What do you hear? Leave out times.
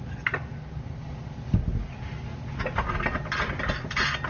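Metal parts of a snowmobile secondary clutch being fitted together by hand.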